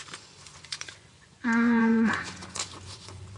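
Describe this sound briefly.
Paper banknotes being handled and shuffled: soft crinkling with scattered small clicks.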